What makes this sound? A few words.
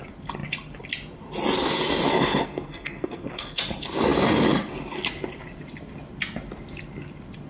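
noodle slurping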